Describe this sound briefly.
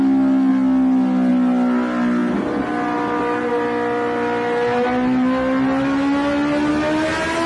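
Kawasaki Ninja H2R's supercharged 998 cc inline-four running on a roller dyno, the rear wheel driving the drum.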